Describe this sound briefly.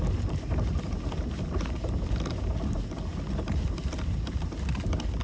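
Paddling a kayak: water splashing and dripping around the paddle and hull, over a steady low rumble of wind on the microphone.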